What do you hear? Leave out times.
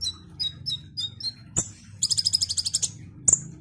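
A male kolibri ninja sunbird singing: fast, high twittering phrases of sharp chirps and buzzy trills, repeated one after another.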